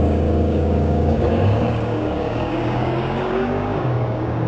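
Ford Mustang GT's V8 engine running at a drag strip start line, its note shifting about a second in.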